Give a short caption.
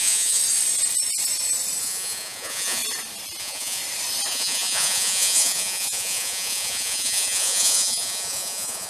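Wheels of a passing Union Pacific intermodal freight train squealing against the rails.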